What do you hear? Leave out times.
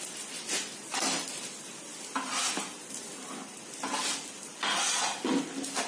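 Scattered clinks and knocks of a steel spoon and spatula against a plate, board and non-stick tawa, over a faint steady hiss.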